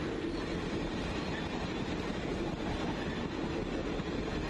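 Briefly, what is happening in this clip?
Long train of steel passenger cars rolling steadily past, wheels running on the rails in an even, continuous noise.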